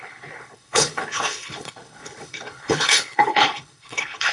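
A Northwest Short Line Chopper hobby cutting tool being picked up and set down on the workbench: a few separate sharp clicks and knocks of hard plastic and metal, the loudest a little past halfway.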